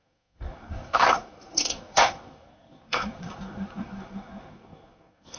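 Small metal engine parts clinking by hand during motorcycle engine disassembly: three sharp clinks about half a second in, then another clink followed by a light rattle.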